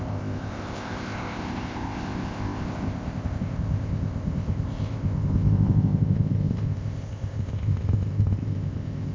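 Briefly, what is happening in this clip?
Classic cars' engines pulling away at low speed, among them a 1951 Chevrolet Sedan Delivery.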